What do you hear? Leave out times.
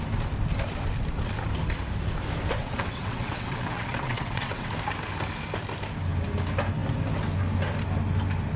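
Diesel engine of a Volvo high-reach demolition excavator running steadily while its attachment tears into brick walls and timber floors, with repeated cracks, crunches and falling rubble.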